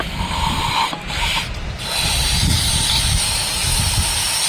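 Aerosol brake cleaner spraying into the rust-corroded steel housing of a seized rotator worm-drive motor, flushing out rust and gunk. A hiss in a few short bursts, then one longer spray of nearly three seconds that cuts off suddenly near the end.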